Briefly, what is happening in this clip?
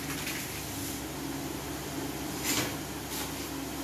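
Tiling work on a ceramic floor.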